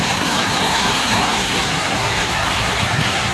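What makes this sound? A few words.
engine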